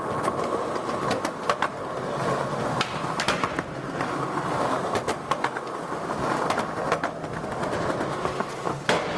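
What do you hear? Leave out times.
Skateboard wheels rolling on concrete, cut by many sharp clacks of the board popping, landing and slapping the ground.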